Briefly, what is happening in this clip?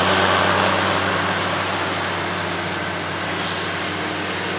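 Self-propelled forage harvester chopping whole-crop silage, with a tractor and silage trailer running alongside, their engines droning steadily.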